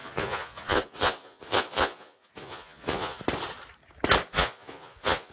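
Pistol shots fired in quick double taps during an IPSC stage: one shot right at the start, then four pairs, each pair about a third of a second apart, two shots on each target. Fainter clatter and noise fill the gaps between the pairs.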